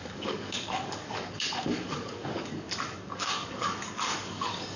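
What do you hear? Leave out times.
Close-miked eating sounds: crisp bites and crunching of a raw vegetable stick.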